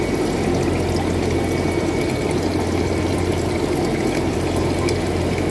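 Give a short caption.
Water running and splashing steadily in a fish-rearing tank, over a constant low hum.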